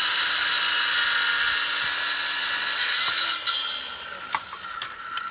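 Handheld circular saw cutting a Trex composite decking board, a loud steady whine that stops about three and a half seconds in. The blade then winds down, with a few light knocks as the board is handled.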